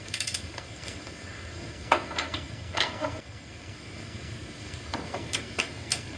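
Socket wrench ratcheting in a quick run of clicks about half a second in, then a few heavier metal knocks as a half-inch torque wrench's socket is fitted onto a bolt, and several single ratchet clicks near the end as the bolt is tightened.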